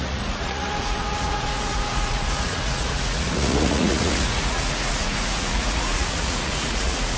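Water jets of a plaza fountain splashing, a steady rushing hiss of falling water, over a low rumble of city traffic.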